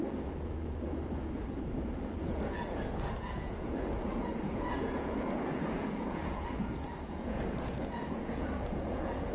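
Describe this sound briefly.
Moving train's running noise: a steady low rumble of wheels on rail, with light scattered clicks.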